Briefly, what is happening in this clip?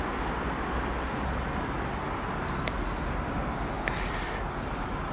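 Steady outdoor background hum with small birds chirping briefly now and then, and a couple of faint clicks.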